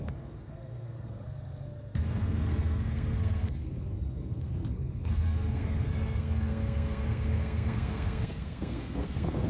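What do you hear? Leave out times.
A car ferry's engines running with a steady low rumble and hum.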